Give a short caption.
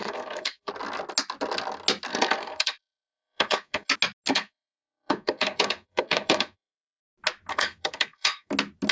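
Small magnetic balls clicking sharply as they snap together one at a time, with stretches of quicker clatter as groups of balls are handled and pressed into place.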